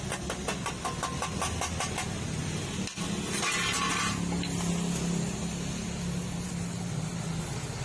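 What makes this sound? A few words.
metal tapping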